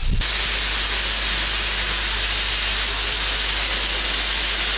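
Hypertherm plasma torch cutting a small hole through steel deck plate: a steady, loud hiss of the plasma air jet that starts about half a second in, with a low steady hum underneath.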